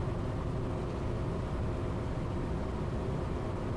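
Steady cockpit noise of a Cessna Citation Sovereign's twin Pratt & Whitney turbofans and airflow in the landing flare: an even rumble with a faint hum.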